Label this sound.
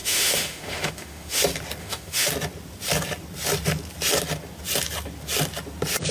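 slime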